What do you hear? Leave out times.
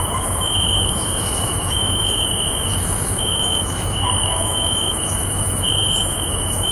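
Night chorus of crickets: a steady pulsing chirp under a constant high-pitched insect hiss.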